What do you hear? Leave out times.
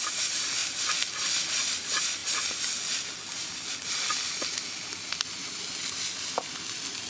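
Diced onion sizzling in hot oil in a steel pan.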